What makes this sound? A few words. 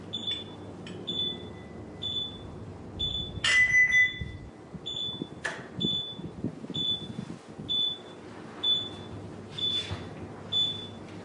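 alarm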